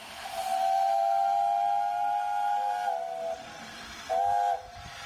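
Steam whistle sounding several notes together over a hiss of steam. It gives one long blast that sags slightly in pitch as it ends, then a short second blast, and cuts off suddenly.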